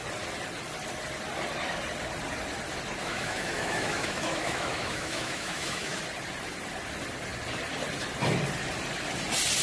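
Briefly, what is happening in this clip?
Steady running of a robotic palletizing line.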